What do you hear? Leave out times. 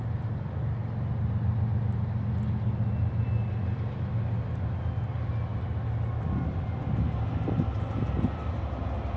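Diesel engines of an approaching freight train led by a GE AC44CW and an ES44AC locomotive, a steady low rumble in the distance. Wind buffets the microphone.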